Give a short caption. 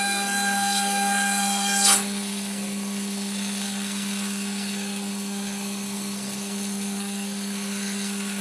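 Haas VF-2SS CNC vertical mill cutting aluminum with a milling cutter: a steady whine from the spindle and cut.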